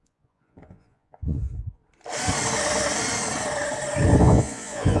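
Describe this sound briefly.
A 12-volt cordless drill boring into a block of wood with a 10 mm bit. After a few brief knocks.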